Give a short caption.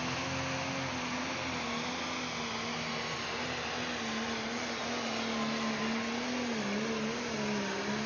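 Turbocharged diesel engine of an International light pro stock pulling tractor at full throttle, pulling the sled.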